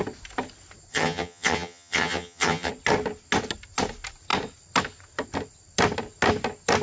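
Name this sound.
chopping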